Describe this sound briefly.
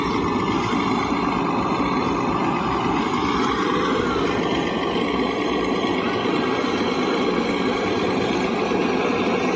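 Radio-controlled hydraulic excavator running steadily, its hydraulic pump drive working as the boom and bucket dig and swing.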